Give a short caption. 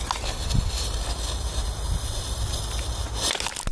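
A low rumble.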